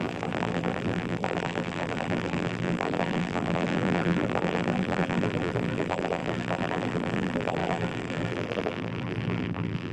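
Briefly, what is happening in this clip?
Passenger coaches of a Pakistan Railways express rolling past close by, a steady clatter of wheels over rail joints.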